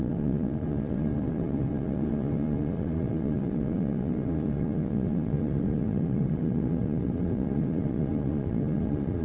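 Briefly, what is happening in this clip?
Passenger ferry under way: the engines make a steady, even drone with a few faint held whining tones, over the rush of water along the hull.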